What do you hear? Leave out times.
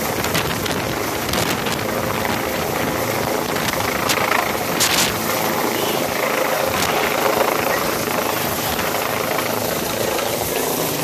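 Police helicopter hovering low overhead, its rotor and turbine running at a steady level.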